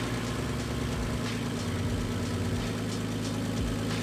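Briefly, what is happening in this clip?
Turbocharged BMW E46 engine idling steadily with its hood open. It is being run after a new Stewart water pump was fitted, to warm up and to check for coolant leaks.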